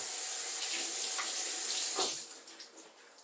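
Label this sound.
water tap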